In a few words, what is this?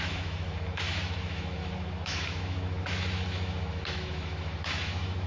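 branch chopping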